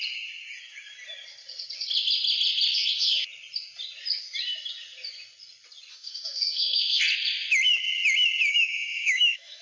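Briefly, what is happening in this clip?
Wild birds singing.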